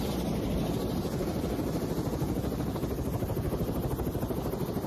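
Helicopter running, its turbine and rotor giving a loud, steady noise with a rapid, even beat of the rotor blades.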